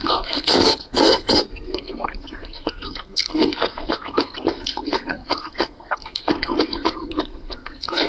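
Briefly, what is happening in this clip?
A person eating noodles close to a clip-on microphone: wet chewing and mouth noises throughout.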